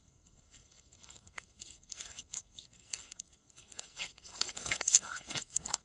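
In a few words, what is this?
slime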